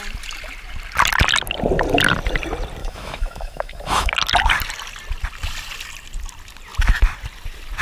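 Swimming pool water splashing and sloshing around the microphone as it goes under the surface and comes back out, with muffled underwater gurgling in between. Loud splashes come about half a second in and again about four seconds in.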